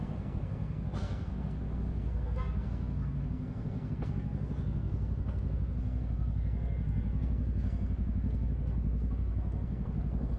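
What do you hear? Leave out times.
City street traffic at night: a steady low rumble of car and taxi engines passing close by, with indistinct voices of passers-by.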